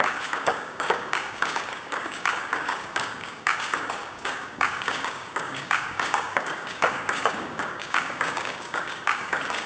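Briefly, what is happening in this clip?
Celluloid-type table tennis ball clicking back and forth off bats and the table top in a continuous practice rally, a quick, even run of sharp clicks.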